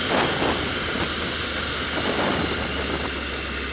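Wind rushing over the microphone of a motorcycle rider at road speed, with the bike's engine running as a low steady drone underneath.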